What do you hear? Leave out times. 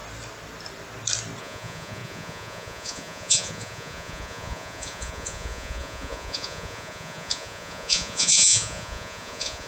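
Plastic rotating-and-sliding bead puzzle ball being twisted and slid by hand.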